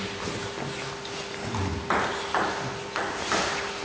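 Table tennis ball striking table and bats, four sharp clicks about half a second apart in the second half, faint over a steady low hum.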